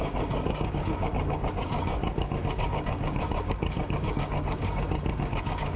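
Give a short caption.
Heavy diesel engine running steadily close by, at an even speed with no revving, and frequent sharp clicks over it.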